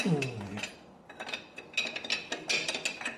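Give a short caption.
Steel spanner and bar clinking and knocking against each other and against a drain plug under a Land Rover gearbox, in several short bursts of metallic clicks as the tools are fitted and worked on the plug.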